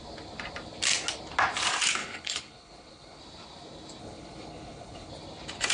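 A spoon clicking and clattering lightly against a ceramic bowl as teriyaki sauce is spooned over chicken pieces. There is a quick cluster of clicks about a second in and one more click near the end, with near silence between.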